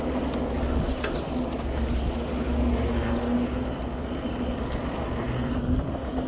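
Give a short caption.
Mountain bike riding over gravel and boardwalk: steady tyre rumble and rattle.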